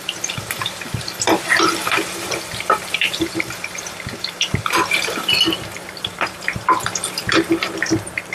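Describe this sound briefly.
Hot frying oil in a kadai crackling faintly, with small irregular pops and spits as fried paneer cubes are lifted out of it.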